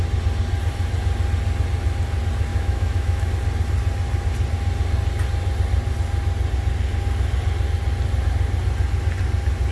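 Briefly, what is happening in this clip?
Amtrak passenger train standing alongside the track.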